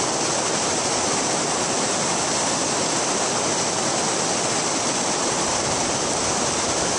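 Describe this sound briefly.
Shallow brook water running steadily over rocks.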